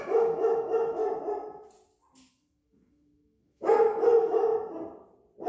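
A dog barking loudly in drawn-out bouts: a long one lasting about two seconds, then after a pause a shorter one and a brief last one near the end.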